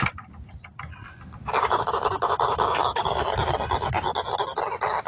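A small hooked fish with its belly puffed up grunts in a fast, rattling run of pulses while it is held and unhooked. The grunting starts about one and a half seconds in and keeps going, after a brief scrape near the start.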